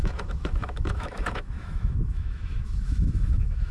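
Clicks and knocks of hands handling a plastic electric-fence energiser and fitting leads to its terminals, in a quick run during the first second and a half and sparser after. Under them a steady low rumble of wind on the microphone.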